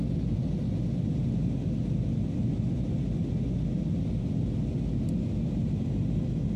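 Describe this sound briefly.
Steady cabin noise inside an Airbus A320 in flight: a constant low rumble of jet engines and rushing air.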